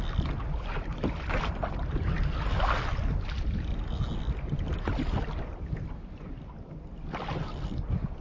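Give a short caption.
Wind buffeting the microphone over water sloshing against a kayak's hull in choppy open sea, rising and falling in gusts.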